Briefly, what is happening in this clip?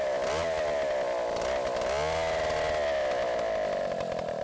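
Small two-stroke petrol engine of a handheld power auger running under load as it bores into peat soil, its revs wavering up and down.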